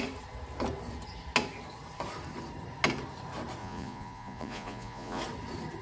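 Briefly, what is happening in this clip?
Wooden spatula stirring a thick meat-and-vegetable curry in a wok, knocking and scraping against the pan at irregular intervals, over a faint steady hum.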